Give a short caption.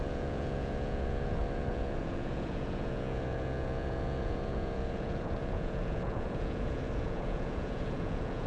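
Motorcycle engine running while riding, its pitch rising, holding and dropping with the throttle several times, over a heavy low rumble.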